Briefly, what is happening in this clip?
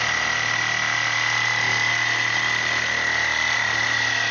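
DeWalt cordless reciprocating saw cutting through the steel exhaust pipe to take off the catalytic converter. It runs loud and steady.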